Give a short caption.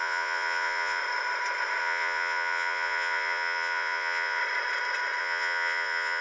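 Dapol OO gauge Class 59 model locomotive's onboard sound decoder playing a Class 59 two-stroke diesel engine running steadily as the model moves. It comes through the model's tiny speaker, thin and with no bass, with faint regular ticks over it.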